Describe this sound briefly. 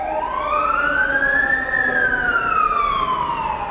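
Emergency vehicle siren wailing.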